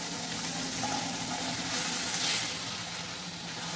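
Diced onion, bell pepper and tomato sizzling in olive oil in a stainless steel frying pan as they are stirred with a spatula; a steady hiss that swells briefly a little past halfway.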